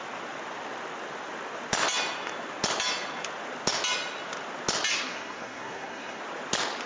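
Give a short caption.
Taurus TX22 .22 LR pistol fired through an aluminium fuel-filter suppressor with supersonic ammunition.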